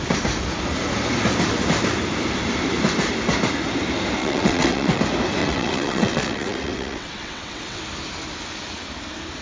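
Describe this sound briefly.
A freight train of tank-container wagons rolls past close by, its wheels clacking over the rail joints.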